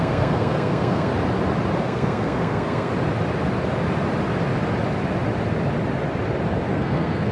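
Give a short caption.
Ocean surf.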